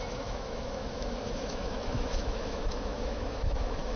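A mass of wild honeybees buzzing steadily, with a brief low thump about three and a half seconds in.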